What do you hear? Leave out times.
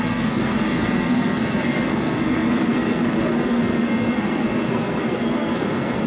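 Passenger train of coaches rolling slowly past, its wheels running on the rails with a steady low drone.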